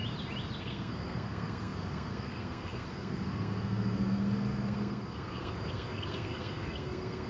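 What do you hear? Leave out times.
Outdoor ambience: a steady high drone of insects.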